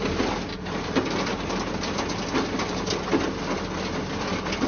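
A tractor engine runs steadily while a trailed feed-out wagon's conveyor discharges chopped green maize silage. Over the engine comes a continuous clattering rattle from the wagon's moving parts, with a few louder knocks.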